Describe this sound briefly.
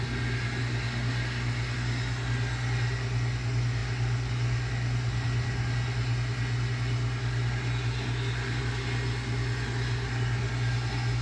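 Van Norman No. 304 brake drum lathe running, a steady, even low mechanical hum that does not change.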